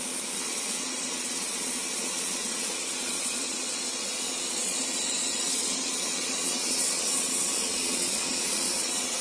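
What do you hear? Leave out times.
Xiaomi Mi Robot robot vacuum running with a steady whirring hiss.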